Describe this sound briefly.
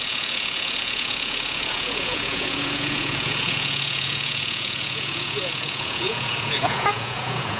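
A truck engine idling, under a steady high hiss, with a few short clicks and people talking in the background.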